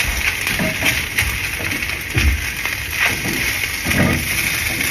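Scrambled eggs sizzling softly in a nonstick frying pan while a silicone spatula stirs and scrapes them, with a few soft knocks of the spatula against the pan.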